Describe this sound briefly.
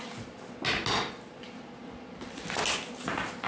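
Tarot deck being shuffled by hand: a series of soft card snaps and slaps.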